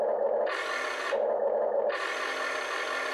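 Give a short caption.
Simulated diesel engine sound from the Amewi 22501 RC excavator's sound module, running steadily. It is broken by loud whirring, hissing bursts as the boom and bucket are driven.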